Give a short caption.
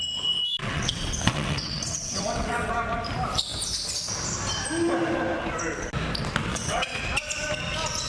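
A basketball game on a hardwood gym floor: the ball bounces with repeated thuds while players call out to each other, all echoing in the large hall.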